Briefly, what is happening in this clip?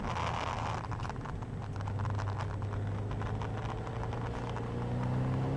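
Nissan 200SX engine heard from inside the cabin under hard driving.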